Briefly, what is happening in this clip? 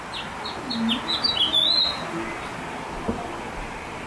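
Osprey calling: two bouts of rapid, high whistled chirps, each building in loudness.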